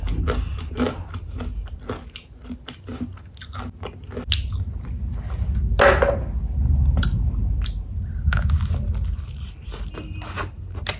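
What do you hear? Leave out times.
A person biting and chewing crispy fried chicken: repeated crunching of the breaded coating and chewing.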